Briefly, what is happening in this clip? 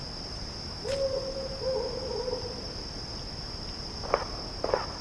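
Crickets chirring in a steady, faint high drone.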